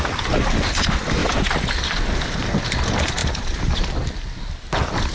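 Wind buffeting a helmet-mounted action camera on a fast mountain-bike descent, over tyres rolling across dirt and rock and frequent sharp knocks and rattles from the bike.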